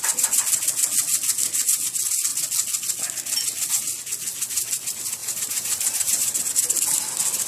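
A seasoning bottle shaken rapidly over raw steaks, the dry seasoning rattling inside it in a quick, steady rhythm.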